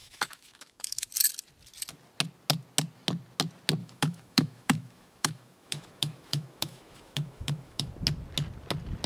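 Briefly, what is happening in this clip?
Rustling and small clicks as a lightweight Naturehike tent is handled and pitched.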